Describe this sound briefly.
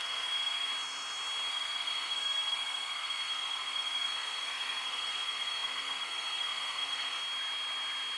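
Hot air rework station blowing: a steady rush of hot air with a thin, steady high whine over it.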